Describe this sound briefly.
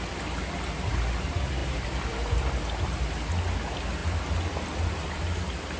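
Mountain stream water running steadily over rocks, with a low, uneven rumble underneath.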